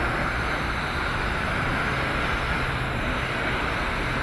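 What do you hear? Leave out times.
Steady propeller and motor noise of a small toy RC quadcopter, heard through its own onboard camera as a continuous hiss with a faint low hum.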